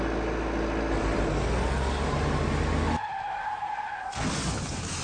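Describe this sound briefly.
Motor vehicle engine sound: first a fast, even pulsing idle.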